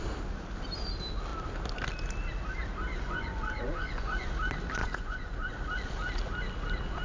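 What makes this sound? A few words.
bird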